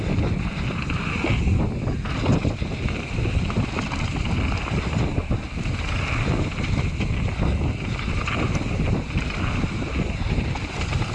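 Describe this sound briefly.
Wind buffeting the camera microphone over the steady rumble and rattle of a mountain bike riding a downhill trail.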